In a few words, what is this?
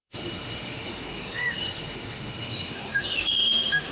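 birds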